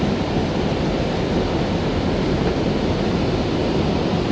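Steady running noise inside a Stockholm metro C20 car: an even rumble and hiss from the wheels on the rails and the train in motion.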